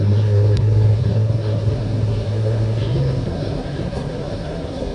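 A low, steady rumble over a haze of background noise, fading after about four seconds.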